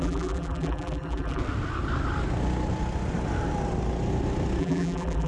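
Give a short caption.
Go-kart engine running flat out, heard from on board.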